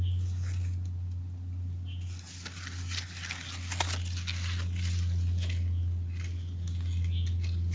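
Crinkly rustling and scratching of persimmon leaves and fruit being handled close to the microphone, in many short crackles from about two seconds in, over a steady low hum.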